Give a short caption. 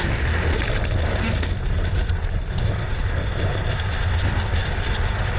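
Wind buffeting a skydiver's helmet-camera microphone: loud rushing wind with a heavy low rumble in freefall.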